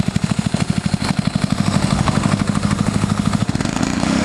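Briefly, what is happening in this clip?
Honda GC160 single-cylinder pressure-washer engine running with its governor linkage disconnected, so it sits at a low, near-idle speed.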